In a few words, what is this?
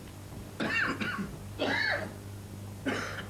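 snooker balls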